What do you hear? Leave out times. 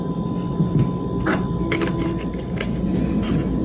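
Scattered light clicks and taps of plastic spice jars being handled: a pepper shaker shaken over a glass bowl and a paprika jar picked up from and set on the countertop.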